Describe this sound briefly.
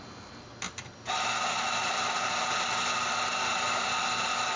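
Electric espresso grinder grinding coffee into a portafilter.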